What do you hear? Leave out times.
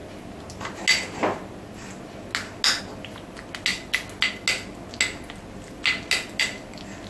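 White plastic spoon stirring a Vaseline and aloe vera face cream in a clear plastic tub, clicking and scraping against the sides. The clicks come irregularly, some in quick runs, with short quiet gaps between.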